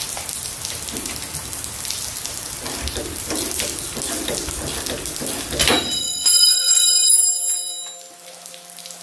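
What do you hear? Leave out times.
A ratchet clicking on the engine-mount nuts of an aircraft engine.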